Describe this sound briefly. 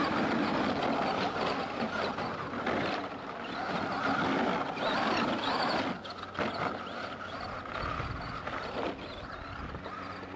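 Team Associated SC10 radio-controlled short course truck with an old LeMans 240ST brushed electric motor on a 2S LiPo, its motor whining up and down as it is driven over a dirt track. Several sharp knocks come as it lands from jumps.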